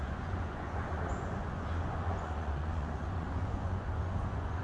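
Outdoor street ambience: a steady, uneven low rumble, with a few short high chirps about a second apart.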